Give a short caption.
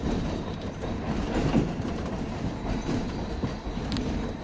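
Inside a BKM 802E low-floor tram under way: wheels rumbling on the rails with clicks and knocks over joints, and a thin high whine from the traction equipment.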